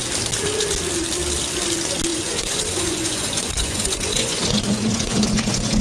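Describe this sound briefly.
Kitchen tap running a thin stream of water into a sink, a steady splashing hiss throughout.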